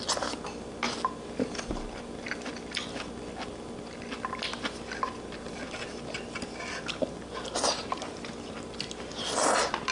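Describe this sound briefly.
A person chewing and slurping noodles from spicy seafood noodle soup: scattered small wet clicks and smacks of eating.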